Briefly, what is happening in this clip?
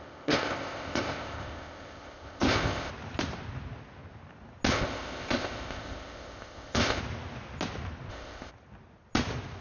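Bruscella Fireworks aerial shells bursting overhead.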